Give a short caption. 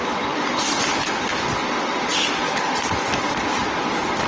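Paper pages of a textbook being turned and handled, with a few short rustles, over a steady background hum.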